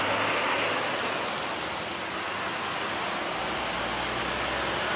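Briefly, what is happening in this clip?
Heavy road traffic passing close by one vehicle after another: truck engines running and tyre noise swelling and fading with each pass, with scattered sharp knocks.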